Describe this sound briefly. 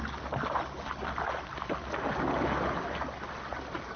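River-bank ambience: a high insect chirp pulsing fast and evenly.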